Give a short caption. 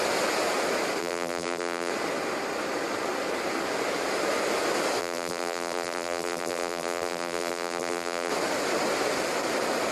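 Steady rush of airflow over the onboard camera of a Delta Speed XS RC delta-wing model in flight.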